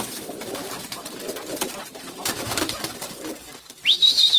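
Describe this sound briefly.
Domestic pigeon cocks cooing over and over, with bursts of wing-flapping and scuffling on wooden perches.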